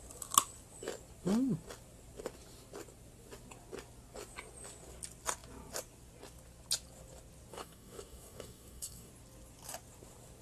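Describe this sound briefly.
Raw carrot being bitten and chewed close to the microphone: sharp crisp crunches.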